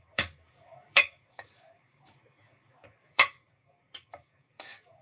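Meat cleaver chopping lotus root on a thick wooden chopping block: about eight sharp knocks at uneven intervals, the loudest about one and three seconds in.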